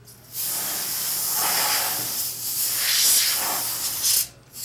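Canned compressed air spraying into an open desktop PC case to blow out dust, a loud continuous hiss. It starts about half a second in and swells and fades as the nozzle moves. It stops briefly near the end, then a second blast starts.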